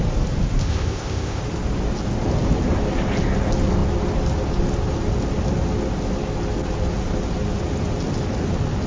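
Steady rain with a low rumble of thunder, loudest at the start and slowly dying away, over scattered raindrop ticks.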